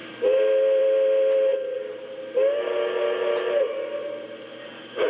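Steam-whistle sound from a Lionel O-scale Pennsylvania Railroad K4s model locomotive: two blasts of a chime whistle, each about a second and a half long, with a short gap between them.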